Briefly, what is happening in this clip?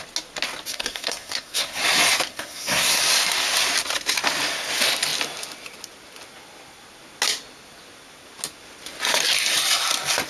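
Polaroid 430 camera's built-in mechanical development timer.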